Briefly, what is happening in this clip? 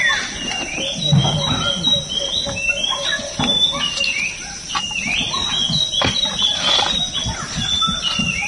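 Birds chirping over and over, over a steady high insect drone.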